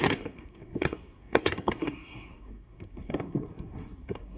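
Plastic pet-food sacks crackling and rustling under a cat's paws as it walks and shifts about on top of them, in irregular small clicks and taps.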